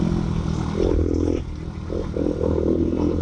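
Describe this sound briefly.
Bajaj Pulsar NS125 single-cylinder engine through an SC aftermarket exhaust, ridden slowly with the throttle opened in several short spurts. The exhaust note swells and drops back between them.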